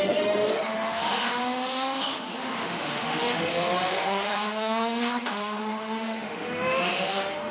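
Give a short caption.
Several Moto2 racing motorcycles with Triumph 765 cc three-cylinder engines accelerating along the straight one after another. Their engine notes rise again and again through the gears as they pass.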